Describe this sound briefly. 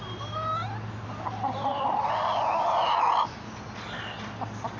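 Backyard chickens calling.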